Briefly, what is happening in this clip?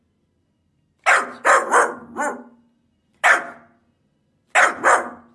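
A young grey-and-white dog barking over and over, with about seventeen sharp single barks.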